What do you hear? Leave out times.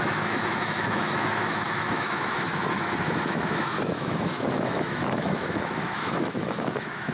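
Heavy engine running loudly at an oilfield workover rig, its rumble uneven and pulsing through most of the stretch.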